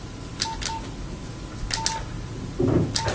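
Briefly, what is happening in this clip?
Nokia 3310 keypad tones.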